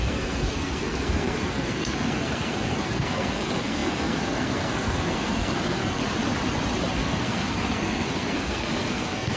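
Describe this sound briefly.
Steady rush of a shallow, rocky river flowing over stones.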